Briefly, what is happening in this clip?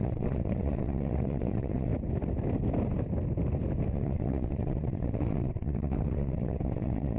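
A Yamaha FJ-09's three-cylinder engine running steadily on the road, largely covered by loud rushing wind noise on the microphone at road speed.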